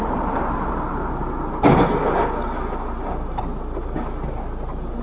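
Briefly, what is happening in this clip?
Steady road and engine noise of a moving car, picked up by a dashcam.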